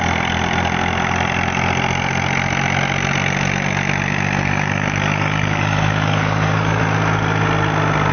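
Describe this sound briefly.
A Fiat 480 tractor's three-cylinder diesel engine runs steadily under load, driving a wheat thresher through its PTO.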